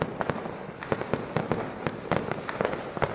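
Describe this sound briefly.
Many fireworks and firecrackers going off at once: a dense, continuous, irregular crackle of bangs and pops, with louder single bangs now and then.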